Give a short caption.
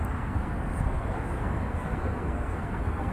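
Steady outdoor city ambience by the water: a continuous low rumble of distant traffic and wind, with no single event standing out.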